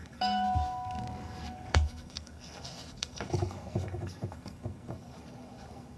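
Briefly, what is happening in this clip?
Light plastic clicks, taps and handling noises as a small aquarium powerhead's impeller and plastic cover are pushed back into place.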